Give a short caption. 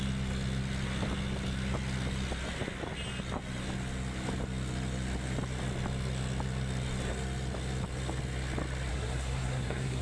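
Bus engine droning steadily, heard from inside the moving bus, with road noise and frequent small rattles and knocks from the bus body.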